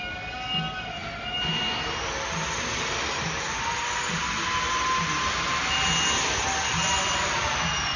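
Footsteps thud about every three-quarters of a second under a faint steady hum. About two seconds in, a loud rushing, whining noise starts up, its pitch slowly rising and then easing off.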